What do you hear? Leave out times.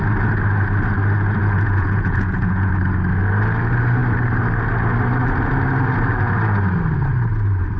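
Youth racing quad's engine, heard from the machine itself, running hard at steady high revs.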